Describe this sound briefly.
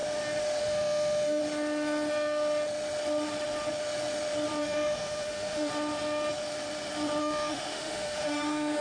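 CNC wood-carving router running: a steady high whine, with a lower tone that keeps starting and stopping as the machine moves, over a continuous hiss.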